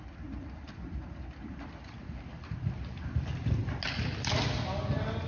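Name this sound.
horse hooves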